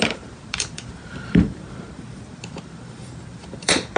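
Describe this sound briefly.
Light metal clicks and clinks from a pressure gauge and a paintball high-pressure regulator being handled and turned by hand.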